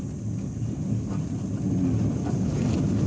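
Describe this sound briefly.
Car engine and tyre noise heard from inside the cabin, a steady low rumble as the car climbs a hill.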